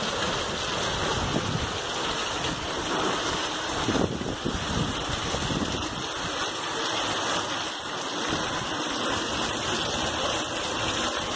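Heavy hurricane rain and wind: a steady, dense rushing noise of rain pouring down.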